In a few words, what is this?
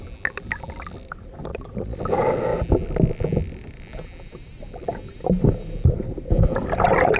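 water splashing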